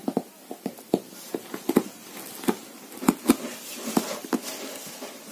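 Irregular soft taps and rustles, a couple of dozen in a few seconds, from a tabby cat squirming, rubbing its head and rolling over on a fleece blanket while a hand strokes it. A steadier rustling of fur and fleece builds near the end.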